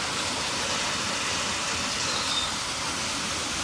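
Steady rushing background noise, even throughout, with one faint short high chirp that glides down in pitch about two seconds in.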